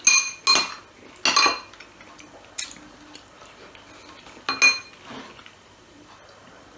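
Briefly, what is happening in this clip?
A metal spoon clinking against dishes: about six sharp clinks, each with a brief ring.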